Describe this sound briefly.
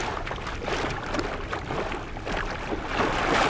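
Water rushing and sloshing near the sea surface, heard underwater around a swimming humpback whale calf.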